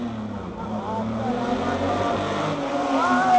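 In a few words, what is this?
car engine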